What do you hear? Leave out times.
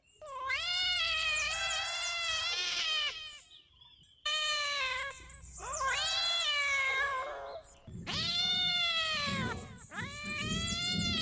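Domestic cat meowing loudly over and over.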